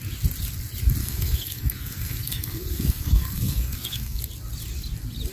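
Wind buffeting the microphone in uneven gusts, with a few faint bird chirps.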